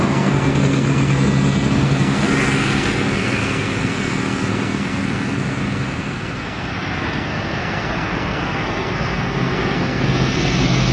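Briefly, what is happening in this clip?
Road traffic passing close by.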